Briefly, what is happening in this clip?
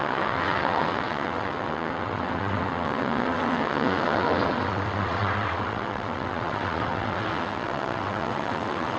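Steady urban road-traffic noise.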